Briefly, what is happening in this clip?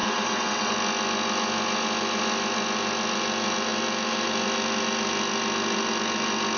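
Condenser fan on a refrigeration condensing unit running steadily, a mechanical hum with several steady tones, its speed governed by a fan speed controller.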